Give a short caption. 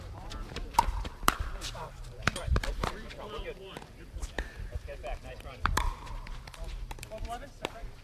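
Pickleball paddles striking a hollow plastic ball.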